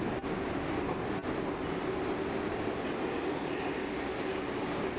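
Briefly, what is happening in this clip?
New York City subway train of R62A cars pulling out of the station and running past close by: a steady, loud rumble of wheels on rail and running gear.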